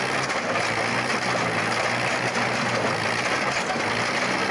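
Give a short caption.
The Multi-Ped walking tractor running steadily as it walks, driven by its 1936 Case Model S tractor engine and cam-driven steel feet.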